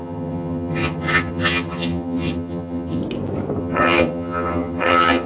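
Silicone spatula scraping and knocking against a glass mixing bowl of cooked rice, with the glass ringing briefly at each stroke. A few faint clicks come first; the louder scrapes start about three and a half seconds in.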